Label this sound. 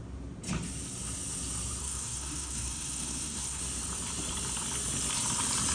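dishwasher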